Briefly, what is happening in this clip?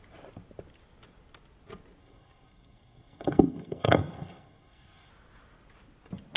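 Metal clunks, knocks and clinks as the heavy steel plates of a tank's triple-plate clutch are handled and worked loose on a bench.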